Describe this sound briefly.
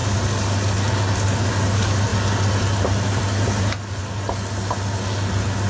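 Bitter melon, egg and tomato sizzling in a stainless steel pot while being stirred with a wooden spatula, over a steady low hum.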